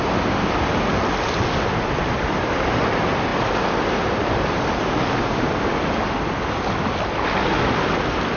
鳳坑漁港, Xinfeng Township - Seawater high tide time
Seawater high tide time, Small pier, The sea is slowly rising tide
Zoom H2n MS+XY